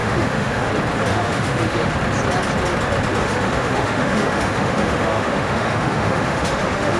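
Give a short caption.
Steady engine noise from the heavy haulage equipment moving the steel bridge span, with indistinct voices in the background.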